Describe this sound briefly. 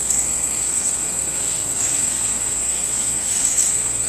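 Insects singing in a steady high-pitched drone.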